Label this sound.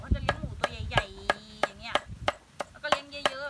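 knife chopping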